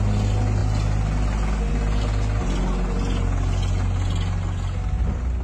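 Sonalika tractor diesel engines running as the tractors drive past in a line: a deep, steady engine note whose pitch shifts about two and a half seconds in, starting to fade near the end.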